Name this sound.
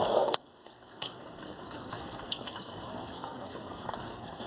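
sleet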